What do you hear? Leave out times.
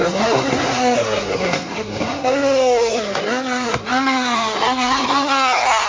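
Car engines revving and accelerating one after another, their pitch rising and falling.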